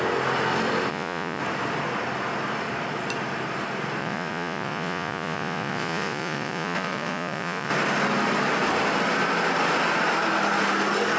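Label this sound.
traffic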